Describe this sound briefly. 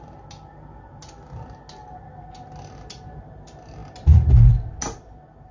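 Knocks and thuds of a metal pastry wheel and hands on a wooden cutting board during dough work.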